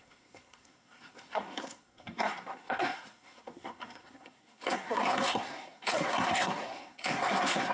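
The recoil starter rope of an Evinrude 3.3 hp single-cylinder two-stroke outboard is pulled, spinning the engine over with the spark plug out to test for spark. The engine does not fire. There are a few short pulls first, then three longer, louder pulls about a second each.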